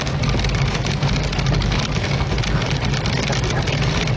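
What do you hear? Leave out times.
Riding noise from a Specialized Tarmac SL7 road bike picked up by a handlebar-mounted camera: a steady low wind rumble with a dense, continuous rattle.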